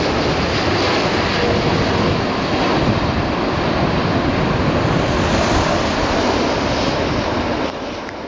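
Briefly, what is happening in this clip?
Boeing 747 freighter's jet engines passing low overhead on final approach.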